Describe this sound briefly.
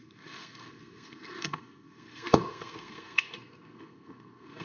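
Irregular clicks and knocks of hands and tools working on the engine.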